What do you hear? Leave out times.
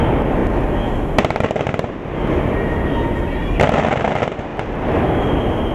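Aerial fireworks display.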